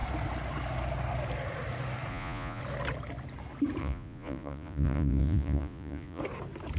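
Muddy water poured from a plastic jug through a metal sieve into a tub, running in a steady stream for about four seconds. Then one sharp knock, followed by water splashing as the jug is dipped back into a basin of water.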